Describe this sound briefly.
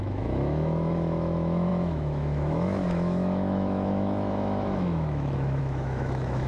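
ATV engine running under the rider, its pitch rising as the throttle opens and dropping back as it eases off, several times over.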